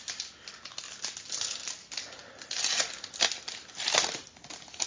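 Foil wrapper of a trading-card pack crinkling and tearing as it is pulled open by hand, with the loudest rips about three and four seconds in.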